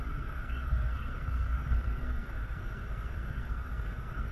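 Muffled low rumble of a Yamaha Xenter 150cc scooter riding slowly through traffic, picked up by a helmet-mounted camera, with a steady hum over it.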